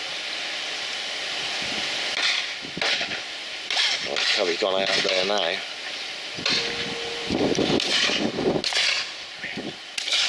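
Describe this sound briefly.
Shotguns firing at driven partridges: about a dozen sharp shots at uneven intervals, some single and some in quick pairs, over a steady hiss.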